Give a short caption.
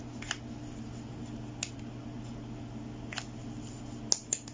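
Scattered light clicks and taps of small plastic toy pieces being handled, some single and some in quick runs of three or four, over a faint steady hum.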